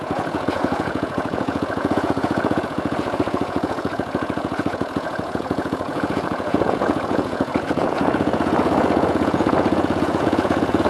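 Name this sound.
motorcycle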